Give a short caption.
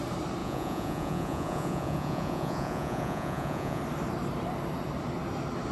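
Airbus A319's twin jet engines running at taxi power, a steady rumble with a whine.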